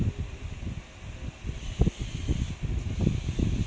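Wind buffeting the microphone in irregular low rumbles, with one short knock a little over one and a half seconds in.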